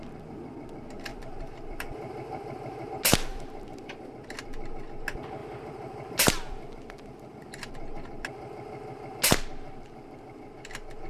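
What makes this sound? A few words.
air rifle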